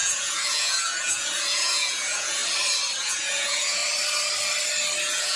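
Handheld angle grinder grinding a steel sword blade: a steady grinding hiss over the motor's whine, which holds its pitch and wavers slightly as the pressure on the blade changes.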